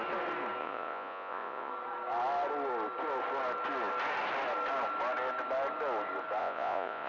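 CB radio receiver audio on channel 28: faint, garbled voices of distant stations coming in on skip. Steady heterodyne whistles run through them, the carriers of more than one station beating against each other.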